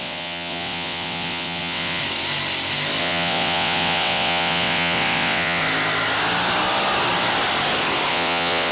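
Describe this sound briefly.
Two-wheel-drive pulling truck's engine at full throttle pulling the sled, its pitch rising and falling as the tyres spin and growing louder as it comes closer.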